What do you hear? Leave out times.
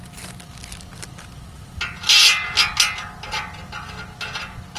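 Steel solar-tracker bracket parts and a long threaded bolt clanking and clinking as they are handled and fitted. There are about a dozen sharp metallic knocks in two clusters.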